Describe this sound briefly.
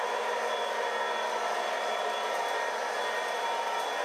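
MTH O gauge model train running on three-rail track: a steady, continuous rolling noise of wheels on the rails with a whine.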